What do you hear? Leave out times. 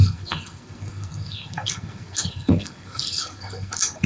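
Close-up eating sounds of rice and potato curry eaten by hand.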